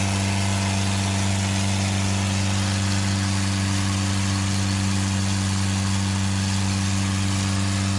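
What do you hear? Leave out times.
Motorboat engine running steadily while under way, a constant low drone.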